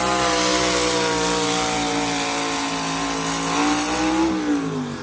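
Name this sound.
semi truck engine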